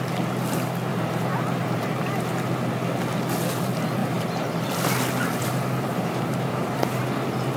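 Watercraft engine idling steadily on the water, a low even drone with a few short gusts of wind on the microphone.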